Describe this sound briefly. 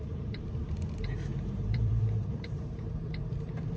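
Truck diesel engine running under load, heard inside the cab.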